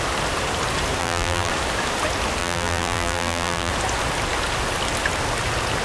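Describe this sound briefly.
Rain soundscape: steady falling rain, an even hiss dotted with scattered drop ticks.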